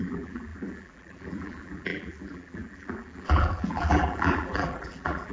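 A person bites into a dry block of white chalk with a loud, sharp crunch about three seconds in, then chews it with irregular crackling crunches. Before the bite there is quieter chewing with sparse small clicks.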